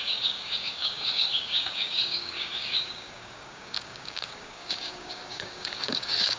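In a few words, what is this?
bird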